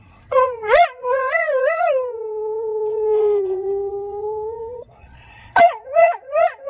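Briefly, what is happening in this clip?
A large white spitz-type dog howling: four long drawn-out howls with short pauses between them. The third is broken into quick wavering yips, and the last one swoops down and rises again.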